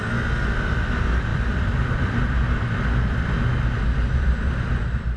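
Side-by-side off-road vehicle driving at speed on a dry gravel road, heard from on board: a steady engine drone with the rumble of tyres on gravel.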